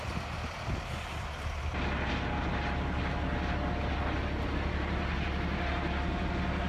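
A helicopter flying overhead at a distance, a steady drone that comes in abruptly about two seconds in. Before that there is a quieter outdoor background.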